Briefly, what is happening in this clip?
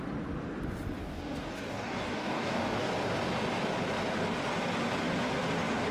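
Italian diesel railcars running past on the rails: a steady engine drone with wheel noise, swelling as each train passes.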